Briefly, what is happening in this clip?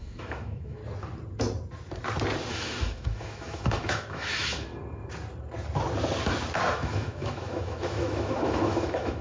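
Papers, a laptop and a tablet being handled and set down on a desk.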